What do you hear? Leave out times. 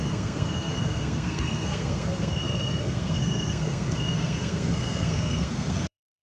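Steady background rumble of distant road traffic.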